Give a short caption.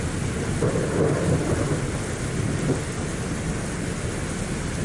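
Heavy rain falling steadily, with several rolls of thunder rumbling through it.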